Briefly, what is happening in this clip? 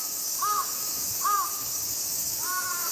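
Jungle crow (Corvus macrorhynchos) cawing in two runs.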